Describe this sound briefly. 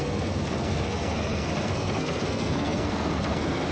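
Combine harvester's diesel engine running steadily at working speed while it cuts wheat, a deep even hum under a dense whirring of the threshing machinery.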